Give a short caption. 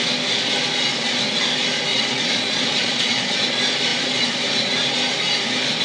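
1 kg Mill City drum coffee roaster running early in a roast, a steady whooshing hum from the turning drum and fan.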